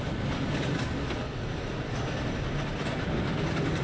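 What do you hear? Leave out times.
Steel roller coaster train running along its track, heard from on board: a steady low rumble of the wheels on the rails with wind rushing past, and a few short clatters along the way.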